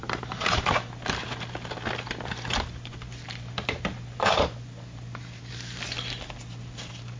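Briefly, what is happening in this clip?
Clear plastic packaging crinkling and crackling as it is handled, with a model car's clamshell tray and thin plastic sleeve being opened. It comes in several separate crackles.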